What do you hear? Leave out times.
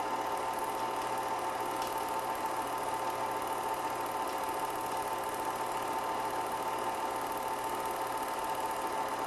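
Film projector running: a steady mechanical whir with a constant hum, unchanged throughout.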